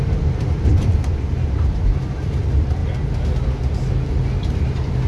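Neoplan Tourliner coach's diesel engine and road noise, a steady low rumble heard from inside the cabin.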